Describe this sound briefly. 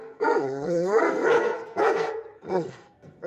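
A dog barking loudly several times in quick succession.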